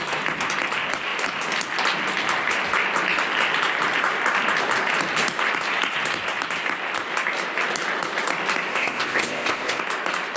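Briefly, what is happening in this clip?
The band's closing chord rings out and dies away in the hall.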